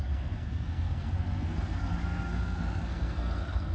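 Volkswagen Beetle's air-cooled flat-four engine running steadily as the car drives off at low speed.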